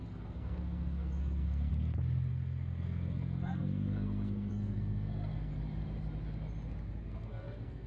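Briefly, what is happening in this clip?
A motor vehicle's engine running close by.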